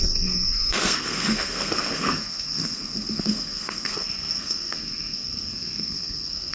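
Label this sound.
footsteps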